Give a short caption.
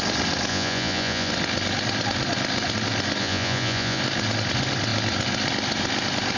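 A small engine running steadily at an even speed, loud and unbroken, like the power unit of rescue equipment.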